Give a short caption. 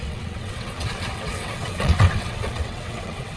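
Side-loader garbage truck's diesel engine running as it approaches and pulls up.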